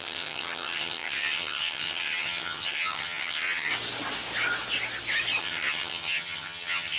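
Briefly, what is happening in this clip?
A flock of flamingos calling, a dense run of short honking calls.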